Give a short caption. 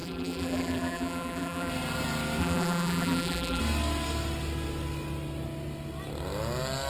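Goblin 700 radio-controlled helicopter flying, its rotor and motor making a steady pitched whine.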